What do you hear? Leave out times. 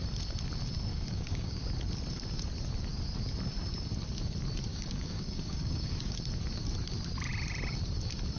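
Campfire burning, with scattered crackles and pops over a low steady rumble.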